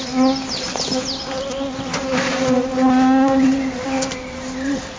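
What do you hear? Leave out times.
A flying insect buzzing close to the microphone: a wavering hum that fades in and out as it circles, from the dense cloud of insects around the camp. Light rustling of clothing and gear runs underneath.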